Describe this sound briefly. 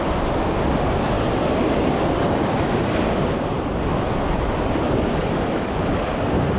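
Surf washing against jetty rocks, with wind blowing across the microphone.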